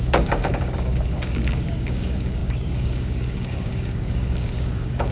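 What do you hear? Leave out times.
Sportfishing boat's engine running with a steady low hum, with brief snatches of voices from people on board a few times.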